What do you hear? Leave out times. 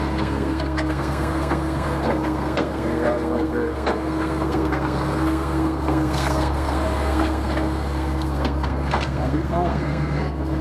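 Rollback tow truck's engine running steadily at idle, a constant low hum with voices talking over it.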